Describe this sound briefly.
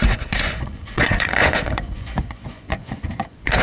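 Kittens pawing, scratching and knocking at a GoPro camera right against its microphone: irregular scrapes, clicks and knocks.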